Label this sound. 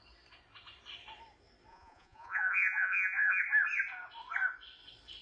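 bird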